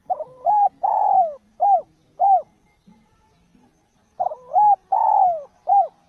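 Spotted dove (tekukur) cooing: two phrases about four seconds apart. Each phrase is a quick pair of coos, one longer drawn-out coo, then two short coos.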